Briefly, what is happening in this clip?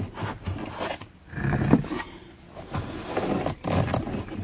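Ford Mondeo Mk3 A-pillar trim panel being worked back into place against the dashboard by hand: irregular rubbing, scraping and small knocks.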